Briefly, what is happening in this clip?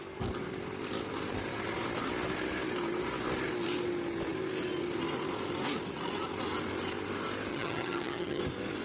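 Dirt bike and ATV engines running in a group ride, heard from a moving rider's machine, their pitch rising and falling with the throttle.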